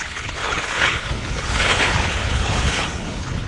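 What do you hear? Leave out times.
Skiing downhill on packed snow: wind buffets the camera's microphone with a low rumble while the skis hiss and scrape through a series of turns.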